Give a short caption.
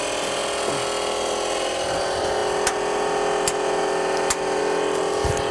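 Car's electric blower fan motor running with a steady hum.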